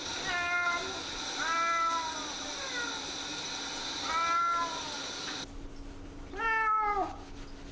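Maine Coon cat meowing four times, each meow a drawn-out call of about half a second that rises and then falls in pitch: the complaining meows of a wet cat being groomed after a bath.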